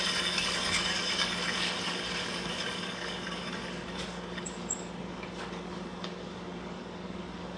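Fingerboard radius sanding machine humming steadily and slowly fading as it winds down, with a few light metal ticks.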